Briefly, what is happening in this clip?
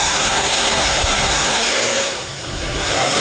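DJI Mavic Pro quadcopter's propellers buzzing as it takes off.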